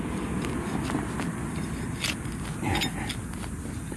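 Small hand digging tool cutting a plug through grass turf and roots: a steady low scraping and rustling, with a few sharp clicks.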